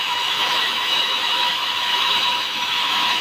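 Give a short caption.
Sawmill log band saw running steadily: a loud, constant hiss with a steady whine.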